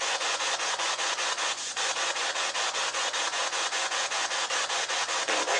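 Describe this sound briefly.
SB7 spirit box sweeping through radio stations: a fast, even pulsing of radio static.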